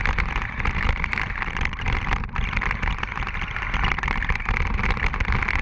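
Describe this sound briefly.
Radio-controlled truck driving over snow, heard from the camera mounted on it: a steady, loud rush of motor, drivetrain and tyre noise.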